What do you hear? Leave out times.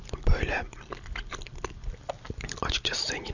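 Close-miked chewing of a mouthful of soft chocolate biscuit cake with banana.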